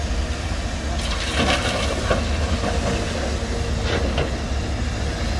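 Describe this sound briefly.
Diesel engine of a Cat hydraulic excavator running steadily as it digs and loads a dump truck.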